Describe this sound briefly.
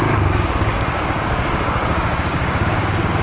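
TVS Raider 125 motorcycle's single-cylinder engine running steadily as the bike rides through city traffic, with road noise.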